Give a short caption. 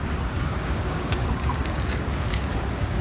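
Long knife cutting and scraping toddy palm fruit, heard as several short crisp clicks, over a steady low rumble.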